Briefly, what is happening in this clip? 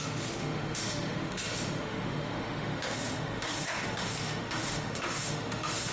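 Two steel spatulas chop and scrape a frozen ice cream mixture on the steel cold plate of a rolled ice cream machine.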